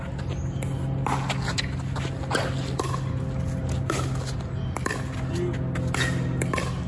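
Pickleball rally: a hard plastic pickleball struck back and forth by paddles and bouncing on the hard court, about seven sharp pocks at irregular intervals of roughly a second.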